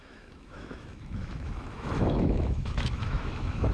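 Mountain bike rolling down a snowy trail, with wind rushing over the camera's microphone and the tyres and frame rumbling. It gets louder about two seconds in, with a couple of sharp knocks from the bike.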